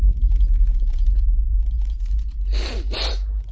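A deep, steady low rumble with faint scattered clicks, and a short breathy hiss about three seconds in.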